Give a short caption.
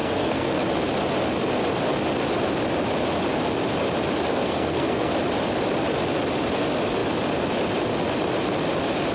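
Skyranger microlight's engine and propeller droning steadily in cruise, heard from on board, with a rushing noise of wind over the aircraft.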